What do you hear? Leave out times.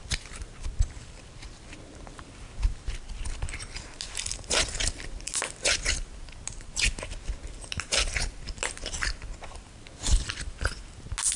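Blue glitter slime being kneaded, stretched and pressed by hand, giving off irregular crackling clicks and pops.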